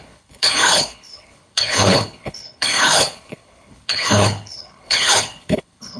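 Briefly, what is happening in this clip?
Carving-axe edge drawn along ceramic sharpening rods.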